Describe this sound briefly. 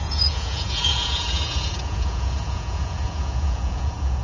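Outdoor hose bib turned on.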